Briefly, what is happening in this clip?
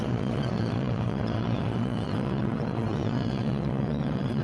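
A steady low hum.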